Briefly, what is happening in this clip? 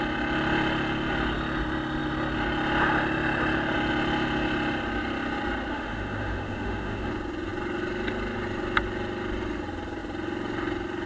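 1996 Yamaha Kodiak ATV's single-cylinder four-stroke engine running steadily.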